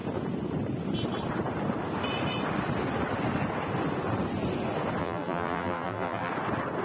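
Wind buffeting the microphone while riding along on a motor scooter, a steady loud rush mixed with road noise. Two brief high chirps about a half and two seconds in.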